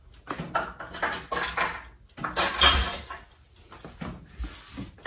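Dishes and utensils clattering as a kitchen counter is cleared: a run of short knocks, then the loudest clatter about three seconds in and a few lighter knocks after it.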